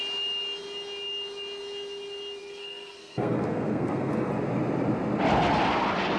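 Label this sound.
jet aircraft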